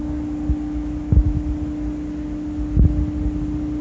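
Stepper motor driving a small conveyor belt, a steady low hum, with a couple of dull knocks, the loudest about three seconds in.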